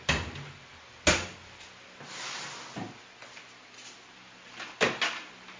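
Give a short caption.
Knocks and clatters of a metal locker door and household gear being handled.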